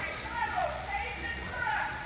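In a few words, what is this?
voice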